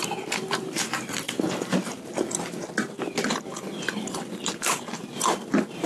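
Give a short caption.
Close mouth sounds of a person chewing and biting raw, sun-dried salted snakehead fish, with many sharp, irregular clicks.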